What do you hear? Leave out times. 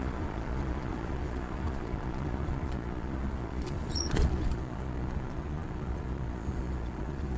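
1981 BMW 635 CSi straight-six running, heard from the driver's seat, with its revs raised off idle for a while. Under it is the clicking of a leaking exhaust manifold gasket, a sound that can pass for tappets or injectors.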